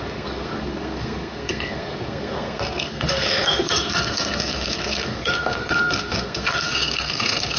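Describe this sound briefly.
Small plastic spoon stirring dry clay mask powder and water into a paste in a glass bowl: quick scraping taps and clinks against the glass.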